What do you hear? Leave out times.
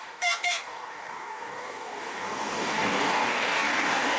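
Horn of a red-and-white double-deck electric passenger train.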